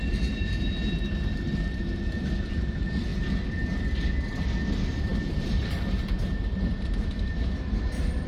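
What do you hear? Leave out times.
CSX manifest freight train's boxcars and covered hopper cars rolling past with a steady low rumble of steel wheels on rail, over a steady high metallic squeal.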